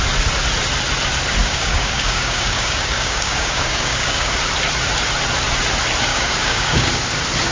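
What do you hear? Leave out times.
Heavy rain pouring down steadily, an even hiss of drops on grass, leaves and a wooden deck.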